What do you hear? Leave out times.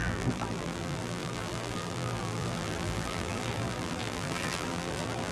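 Road traffic passing.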